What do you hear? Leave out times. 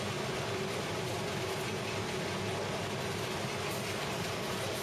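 Lian Tiee AFG 1500 flexo printing machine's top counter ejector running steadily, stacking and ejecting corrugated boxes: a dense, even mechanical noise.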